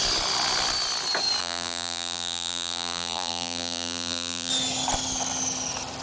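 Align T-Rex 450 electric RC helicopter hovering low, its motor and gear whine wavering up and down in pitch as the throttle is worked, with the main rotor at a flat pitch and a low head speed. A few light clicks, and the whine eases off near the end.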